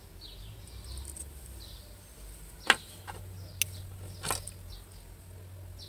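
A few sharp clicks and taps from steel pliers and copper wire being handled on a tabletop, the loudest about two and a half seconds in. Small birds chirp faintly in the background over a low steady rumble.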